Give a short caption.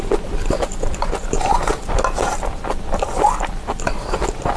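Close-up chewing of a mouthful of herring-roe bibimbap.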